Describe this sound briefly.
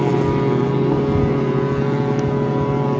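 Engines and propellers of a radio-controlled scale OV-1 Mohawk model plane in flight.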